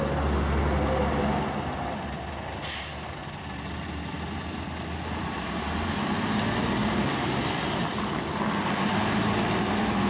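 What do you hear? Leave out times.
Scania R480 truck's straight-six diesel engine running as the rig moves off slowly, pulling up in several swells.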